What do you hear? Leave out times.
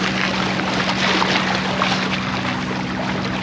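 Choppy water lapping and splashing against granite jetty rocks as a hooked bull red (red drum) thrashes at the surface beside them, over a steady low hum.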